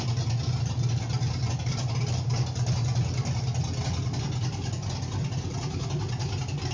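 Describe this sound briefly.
6.0-litre LQ4 V8 with a Stage 3 camshaft running steadily after being fired up.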